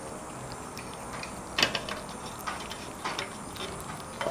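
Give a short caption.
Kittens eating grilled chicken from a plate: irregular wet chewing and licking clicks.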